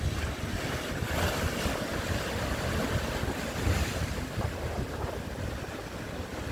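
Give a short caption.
Sea waves surging and breaking, over heavy wind rumble on the microphone.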